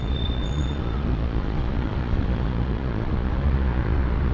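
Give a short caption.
A car driving slowly through town streets.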